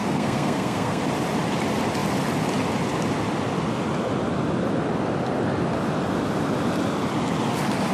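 Whitewater of the Colorado River's Tanner Rapids rushing in a steady, unbroken roar.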